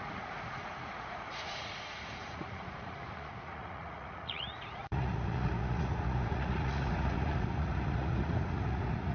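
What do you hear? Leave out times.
Heavy dump truck's diesel engine running.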